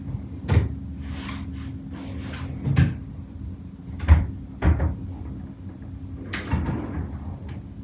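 Closet drawers and cupboard doors being handled while things are put away: about five separate knocks and clunks, with rustling between them, heard faintly from across the room.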